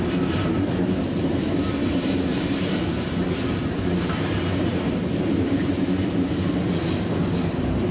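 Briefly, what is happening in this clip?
Freight train tank cars rolling past, a steady loud rumble of wheels on the rails with repeated clicking of wheels over the rail joints.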